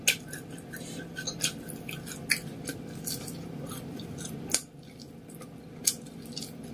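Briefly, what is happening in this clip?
Close-up eating sounds: chewing battered fried snacks (gorengan), with many short wet mouth clicks and smacks.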